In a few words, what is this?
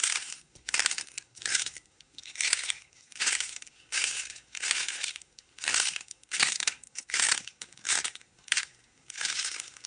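slime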